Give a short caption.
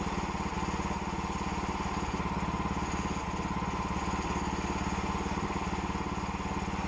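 The 9.5-horsepower engine of a Woodland Mills HM122 bandsaw sawmill running steadily.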